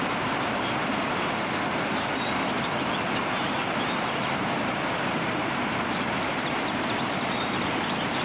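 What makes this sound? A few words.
floodwater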